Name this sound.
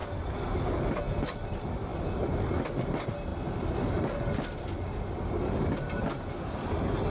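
steam train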